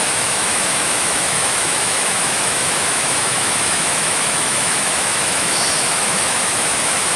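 Steady tropical forest ambience: an even hiss topped by a constant high-pitched drone, with one brief faint high chirp about five and a half seconds in.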